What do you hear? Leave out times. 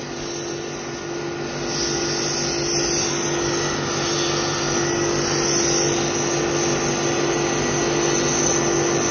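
Oxy-fuel gas cutting torch hissing steadily as its oxygen jet burns holes through a steel plate, with a steady low tone underneath.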